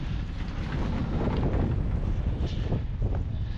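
Wind buffeting the microphone on a moving chairlift: a steady low rumble.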